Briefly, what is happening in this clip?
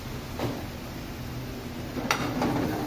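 A metal ladle clinks against an aluminium frying pan on a gas range.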